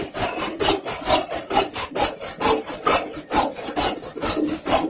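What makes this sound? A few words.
rubbing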